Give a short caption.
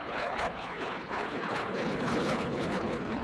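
Jet noise from a Swiss Air Force F/A-18C Hornet's two General Electric F404 engines during a display pass: a loud, steady rush.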